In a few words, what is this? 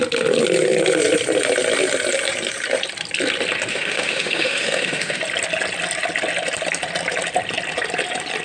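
water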